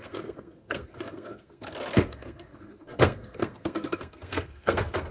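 Plastic cabinet of a Victor Clavia RC-G15MD CD/MD boombox being handled and pressed together by hand: a series of irregular plastic clicks and knocks.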